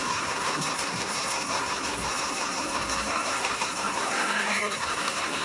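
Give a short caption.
Concrete batching plant machinery running, with the aggregate belt conveyor going: a loud, steady mechanical din with a thin steady whine.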